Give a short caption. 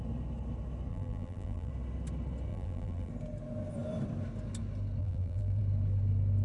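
Engine and road noise of a moving vehicle heard from inside, a steady low drone.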